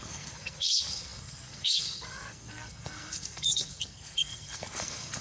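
Baby macaque screaming: four short, shrill cries, the first two the loudest, the later two wavering in pitch.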